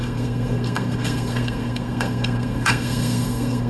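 A few light plastic clicks and taps as the lid of a plastic deli cup is pried off and set down, the sharpest about three seconds in, over a steady low hum.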